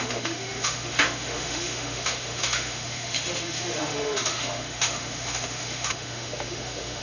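Vegetables sizzling on a hibachi steel flat-top griddle as a metal spatula and fork stir and toss them, the utensils clicking and scraping against the griddle in a run of sharp taps.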